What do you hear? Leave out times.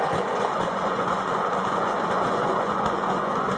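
Mamod live-steam model locomotive running, its small oscillating cylinders exhausting steam in a fast, steady chuff with the clatter of the mechanism.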